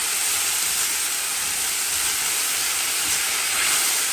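Sliced champignon mushrooms and onions sizzling steadily in vegetable oil in a frying pan as a silicone spatula stirs them. The pan is frying nearly dry: the unwashed mushrooms have soaked up the oil and given off no liquid.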